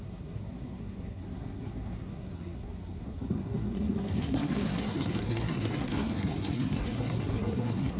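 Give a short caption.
Automatic car wash heard from inside the car: a steady low rumble of the wash machinery with water and foam washing over the windshield.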